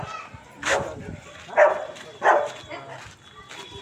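A dog barking, four barks under a second apart, with a thin steady high tone starting near the end.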